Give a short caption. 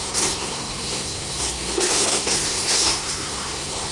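Shallots, garlic and tomatoes sizzling in sesame oil in a kadai: a steady hiss.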